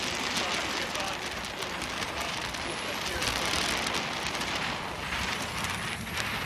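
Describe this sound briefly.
Wind noise buffeting the microphone of a bicycle on a fast downhill descent: a loud, steady rushing that flutters and dips a few times.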